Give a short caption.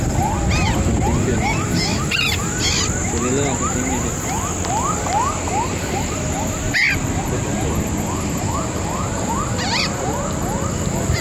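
Brief harsh calls of Patagonian conures in flight, a handful spread through.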